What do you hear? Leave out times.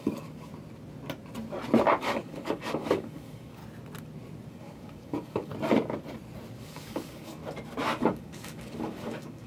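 Trading cards being handled on a table.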